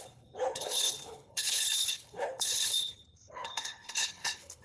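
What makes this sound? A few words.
dog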